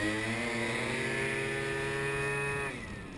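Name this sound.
scooter engine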